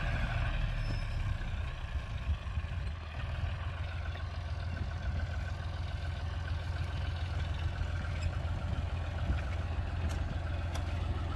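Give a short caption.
Farm tractor's diesel engine running steadily as it pulls a fertilizer spreader across a field.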